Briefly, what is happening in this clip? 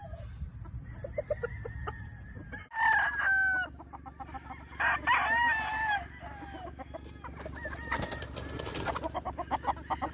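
Gamefowl roosters of McLean Hatch and Butcher Kelso lines crowing and clucking, several birds calling over one another.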